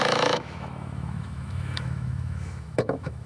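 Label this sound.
cordless drill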